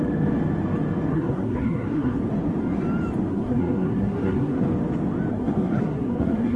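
Steady cabin noise of a jet airliner in flight: engines and airflow make a dense low rumble, with a faint steady hum on top.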